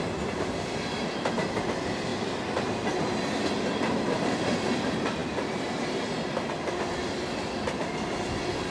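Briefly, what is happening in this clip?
Covered hopper cars of a long freight train rolling past at close range: a steady rumble of steel wheels on rail, with a constant clickety-clack from the wheels crossing rail joints.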